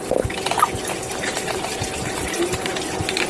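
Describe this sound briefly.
A few light clicks and taps from hands working on a wooden speaker box with screwed-in drivers, spaced irregularly over a steady background hiss.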